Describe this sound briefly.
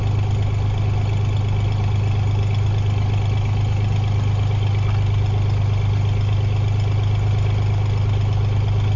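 Cessna 182RG's six-cylinder Lycoming engine and propeller turning at low taxi power, a steady low drone with no change in pitch.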